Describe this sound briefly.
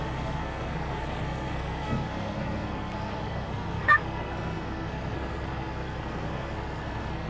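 Diesel engines of a Caterpillar wheel loader and articulated dump truck running steadily during loading.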